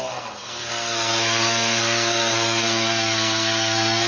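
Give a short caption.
Gas-powered ice auger running hard as it bores through lake ice, its engine note sagging briefly a couple of times under load.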